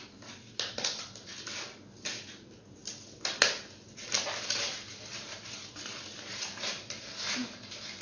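Scissors cutting through a sheet of paper in a series of short, irregular snips, the loudest about three and a half seconds in.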